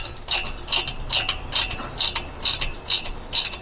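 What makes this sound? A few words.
ratchet wrench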